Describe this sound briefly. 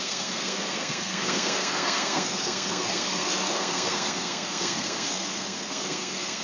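Steady loud rush of air being drawn into a vacuum truck's suction hose and nozzle, over a constant hum, with a few brief dips in the noise.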